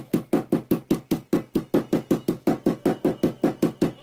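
A wooden rolling pin pounding a chicken thigh fillet through a thick plastic bag on a table to flatten it: a fast, even series of thuds, about five a second.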